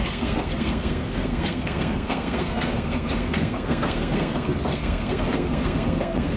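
Wooden open-sided passenger car of a tourist train rolling along the track: a steady rumble and rattle with irregular clacks and knocks of the wheels over the rails.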